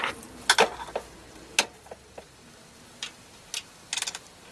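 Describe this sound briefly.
Small metal hardware clicking and clattering against a polypropylene shield as a leather strap with a metal buckle is fitted by hand and with a screwdriver: scattered irregular clicks and knocks.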